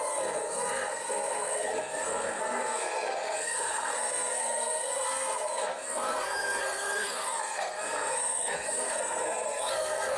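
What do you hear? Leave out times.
Electric drill boring a 35 mm Forstner-type hinge bit into a laminated board, cutting the cup hole for a concealed cabinet hinge.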